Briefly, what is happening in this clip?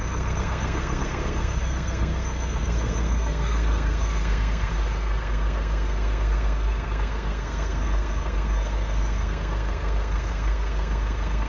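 Truck engine running steadily as it drives slowly, heard from inside the cab as a constant low rumble. A faint thin high whine comes and goes over it.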